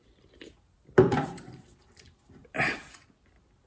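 A man swallowing a sip of zero-sugar fizzy drink from a can, with a faint sound about half a second in, then a sudden loud noise about a second in that fades quickly, and a short 'eh' near the end.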